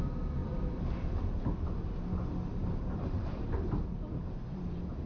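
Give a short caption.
Gornergrat Bahn electric rack-railway train running downhill.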